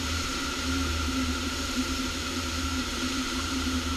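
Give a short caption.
Heavy rain pouring steadily in a violent storm, an even hiss with a few faint ticks.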